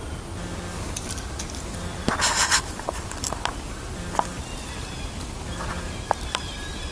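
Footsteps in dry forest leaf litter: a brief rustle and a few sharp snaps of twigs underfoot, over faint birdsong.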